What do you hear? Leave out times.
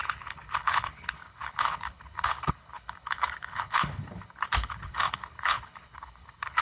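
Rubik's brand 3x3 cube being turned by hand.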